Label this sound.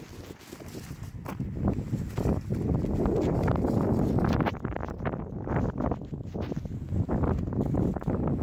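wind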